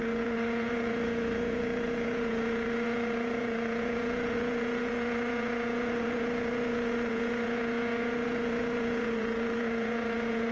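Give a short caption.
HPI Baja 5B SS's small two-stroke petrol engine running at a steady pitch under the onboard camera.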